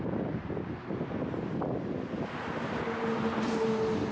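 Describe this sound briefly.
Road traffic noise, a steady rush of passing vehicles.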